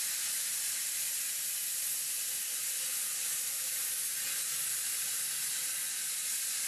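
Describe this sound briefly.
Steady machine and shop noise.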